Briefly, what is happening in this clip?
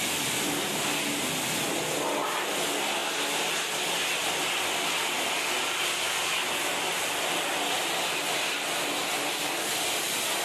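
High-pressure washer jet spraying water onto a foam-covered motorcycle.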